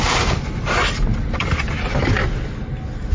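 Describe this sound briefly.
Handling noise: rustling, scraping and sharp clicks of a pleated cabin air filter and its plastic holder being worked by hand.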